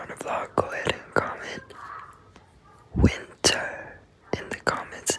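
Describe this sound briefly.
A person whispering close to the phone's microphone in short, quiet phrases.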